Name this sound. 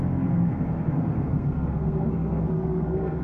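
forklift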